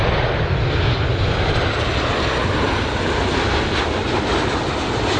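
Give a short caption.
Boeing 737 jet airliner on landing approach.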